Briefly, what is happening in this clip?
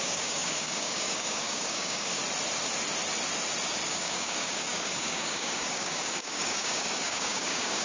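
Mountain waterfall cascading down a rocky streambed: a steady rush of water.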